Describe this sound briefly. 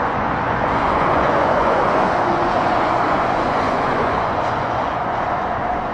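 Steady dual-carriageway traffic.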